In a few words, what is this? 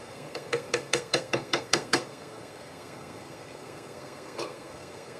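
kitchenware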